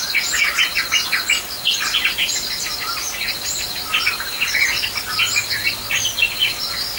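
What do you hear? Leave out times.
Many birds chirping and calling at once, short rapid chirps overlapping throughout, over a steady high insect trill.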